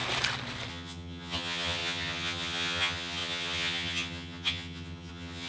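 Paper napkin crinkling and crumpling as it is handled, a soft crackling with a few sharp clicks, the sharpest about four and a half seconds in.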